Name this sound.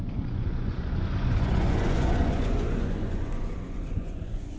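vehicle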